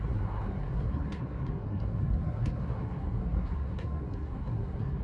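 Inside the cab of a Vauxhall Combo van with a 1.3 CDTi Fiat Multijet turbo diesel, driving at a steady road speed: a steady low rumble of engine and road noise, with a few faint ticks.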